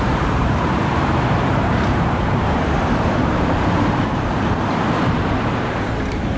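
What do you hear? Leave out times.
Steady street traffic noise with a low engine rumble underneath.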